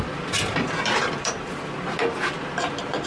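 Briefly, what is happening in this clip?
Scattered metal clinks, taps and clatter of hand tools and steel brake parts as a brake shoe and its pivot bolt are fitted back onto a garden tractor's brake backing plate, with an adjustable wrench picked up and set on the nut. A steady low hum runs underneath.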